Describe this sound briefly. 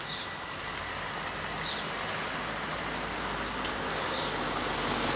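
A car drives over the level crossing toward the microphone.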